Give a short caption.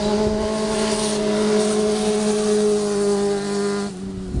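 Inline-four sport motorcycle engines running at high revs, their note stepping and bending up and down several times with throttle changes.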